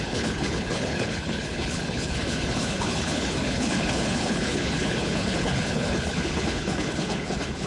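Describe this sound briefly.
Wagons of a long mixed freight train rolling past, wheels clicking rapidly over the rail joints over a steady rumble.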